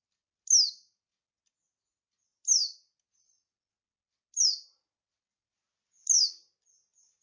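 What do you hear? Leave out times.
Female white-eye (pleci) calling.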